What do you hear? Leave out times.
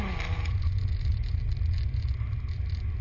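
A car's engine revving up and down repeatedly as it slides sideways in a drift on wet pavement, with the hiss of water spray from the tyres.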